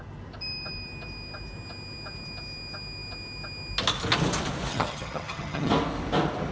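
Inside a DAF truck cab, a dashboard indicator ticking about twice a second, with a steady high beep joining in about half a second in. From about three and a half seconds in come louder clanks and rattles as a truck-mounted loader crane hoists an underground waste container.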